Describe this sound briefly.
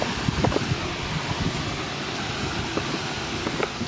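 Large chef's knife cutting through vegetables and mushrooms on a wooden board: scattered sharp, irregular knocks of the blade striking the wood, over a steady background hiss.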